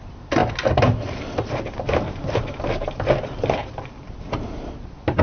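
Phillips screwdriver driving screws into an RV converter's fuse panel: a run of small, irregular clicks and scrapes.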